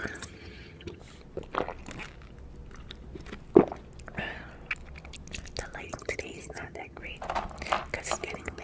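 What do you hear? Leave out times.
Close-miked eating sounds: a crisp-breaded chicken McNugget dipped in barbecue sauce being bitten and chewed, with irregular crunches and wet mouth sounds.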